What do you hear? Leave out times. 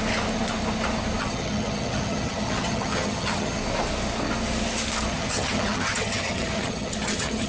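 Steady low mechanical hum with a constant drone, with scattered faint clicks and rustles over it.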